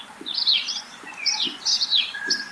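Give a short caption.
Small wild birds chirping faintly in quick, continuous short high calls.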